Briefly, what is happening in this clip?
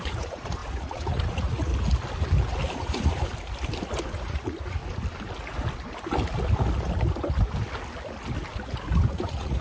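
Wind gusting on the microphone, a low rumble that swells and fades, over small waves lapping at a rocky shore.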